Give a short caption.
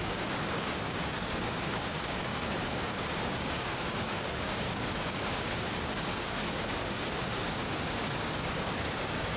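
Chōshi Ōtaki waterfall on the Oirase Stream: a steady, unbroken rush of water falling over rock and splashing into its pool.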